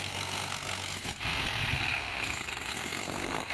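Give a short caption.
Corded electric demolition hammer with a chisel bit chipping into a concrete slab.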